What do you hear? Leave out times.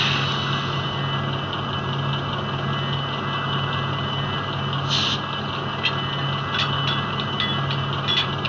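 Sound-decoder diesel engine of a Brawa HO Vossloh Gravita model locomotive idling through its small onboard speaker, a steady low pulsing hum.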